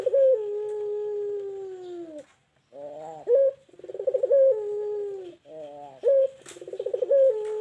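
Barbary dove (puter) cooing: three calls, each opening with a quick rolling stutter and ending in a long drawn-out note that sinks slowly in pitch, the first already under way at the start.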